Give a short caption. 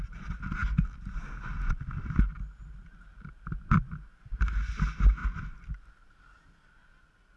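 Wind buffeting the action camera's microphone in gusts, with clicks and clatter of skis and poles on hard snow as the skier shuffles about, over a steady faint high hum.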